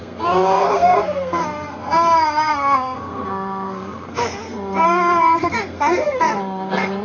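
A toddler crying hard in distress, a string of about five long wails with short catches of breath between them, several sliding down in pitch.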